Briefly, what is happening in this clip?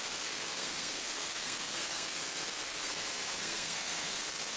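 Steady, loud hiss of static or white noise, even and unchanging, weighted toward the high end.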